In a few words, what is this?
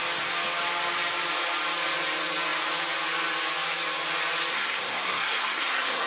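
quadcopter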